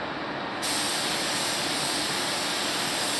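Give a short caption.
Gravity-feed paint spray gun hissing in two trigger pulls.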